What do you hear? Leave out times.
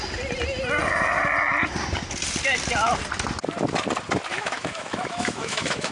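Horse hooves galloping over the ground, a run of quick irregular thuds, with voices in the background.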